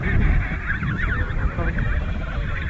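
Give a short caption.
Emperor penguin colony calling faintly: many short, wavering, high-pitched chick calls overlapping.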